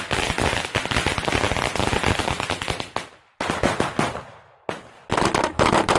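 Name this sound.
firecrackers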